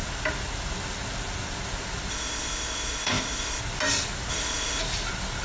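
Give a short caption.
Spatula knocking and scraping against a wok as cooked food is served onto a plate.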